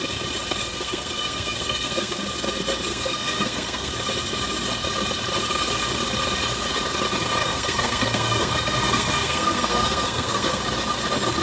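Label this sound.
hum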